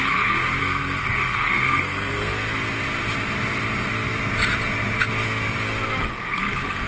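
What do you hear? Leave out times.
Ford Mustang GT's 4.6-litre V8 revving up and down while drifting, with the tyres squealing through long slides, heard from inside the cabin.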